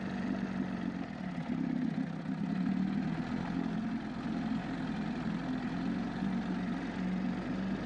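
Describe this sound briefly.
15 HP Force outboard, a Chrysler-derived two-cylinder two-stroke, started: two short bursts.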